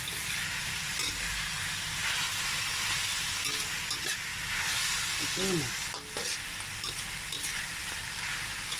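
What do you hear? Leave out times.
Beef and vegetables sizzling in a hot wok while a metal spatula stirs and tosses them, knocking and scraping against the pan in irregular clicks over a steady frying hiss.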